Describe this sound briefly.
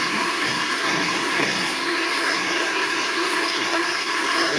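Electric hand mixer running steadily, its beaters whisking eggs and sugar in a plastic bowl until the sugar dissolves, with uneven thumps.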